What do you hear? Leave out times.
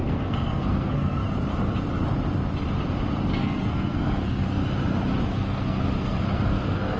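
John Deere tractor's diesel engine running steadily under load as it pulls a Claas round baler through the hay.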